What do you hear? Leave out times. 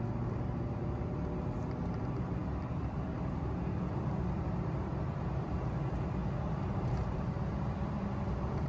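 Citroen C1's 1.0-litre three-cylinder 1KR engine pulling hard under load in third gear uphill, heard from inside the cabin. Its note climbs steadily in pitch as the car accelerates.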